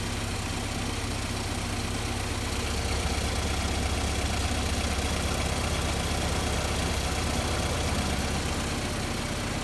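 Jeep CJ5 engine idling steadily with a low, even rumble, a little louder from about two and a half seconds in. It is running on freshly fitted spark plugs gapped at 0.030 and a new valve cover gasket.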